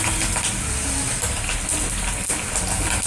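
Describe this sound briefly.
Colourful dried nali fryums frying in hot oil in an iron kadai.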